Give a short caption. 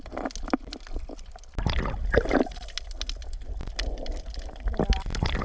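Water splashing and gurgling around an underwater camera as a dog swims past, paddling, with irregular clicks and a steady rumble.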